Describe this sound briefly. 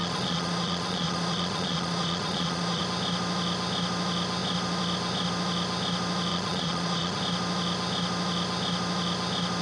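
A steady, unchanging drone of several held tones, a low hum with higher tones above it, the highest of them fluttering rapidly.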